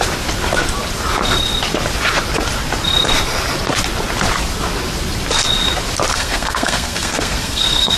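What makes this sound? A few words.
footsteps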